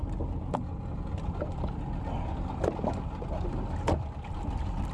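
Small open fishing boat at sea: a steady low rumble with water against the hull, broken by a few sharp knocks on the boat.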